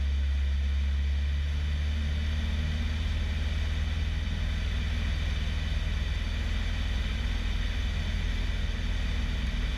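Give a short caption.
Bellanca Decathlon's 150 hp Lycoming engine and constant-speed propeller running steadily in flight, with a steady rush of wind.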